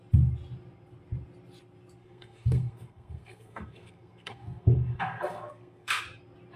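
Tarot cards being handled and laid down on a wooden table: a string of soft, separate taps and thuds, with a short papery swish of a card near the end.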